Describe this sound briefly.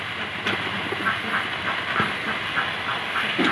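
A water sprayer hisses out a steady mist over a bathing green pigeon.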